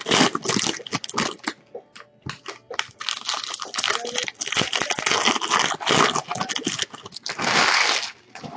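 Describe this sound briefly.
Foil wrapper of a jumbo trading-card pack being torn open and crinkled by hand, in three long stretches of crackling.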